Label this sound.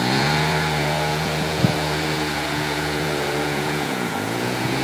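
motorcycle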